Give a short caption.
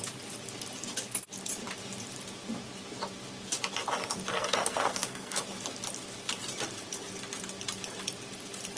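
Greyhound gnawing a raw meaty bone, its teeth making irregular cracks and crunches on the bone.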